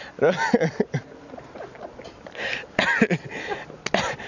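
Two men laughing heartily in several bursts of short voiced 'ha' sounds, with quieter stretches in between.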